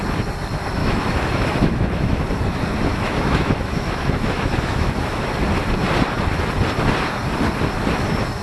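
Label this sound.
wind noise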